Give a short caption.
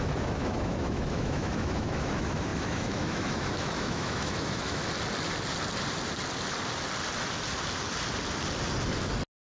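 Ocean surf washing onto a beach.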